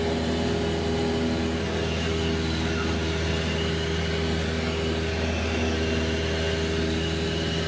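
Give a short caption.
Cessna 172's piston engine and propeller at a steady cruise, a constant drone heard inside the cabin.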